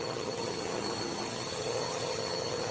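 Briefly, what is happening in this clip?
A steady electric motor drone with a constant low hum and a thin high whine over it.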